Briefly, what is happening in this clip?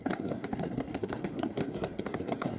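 Fireworks display.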